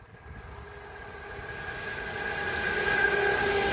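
ET22 six-axle electric freight locomotive approaching and drawing level at speed with a train of open coal wagons. Rail and wheel rumble grows steadily louder, with a steady multi-tone whine from the locomotive rising over it.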